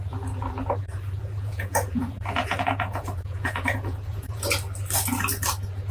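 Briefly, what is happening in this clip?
A small screwdriver working screws in a Canon 400D camera's stripped metal chassis, with irregular light clicks and scrapes of metal and plastic parts being handled, over a steady low hum.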